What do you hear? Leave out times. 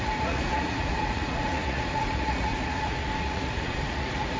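Bread factory machinery running steadily.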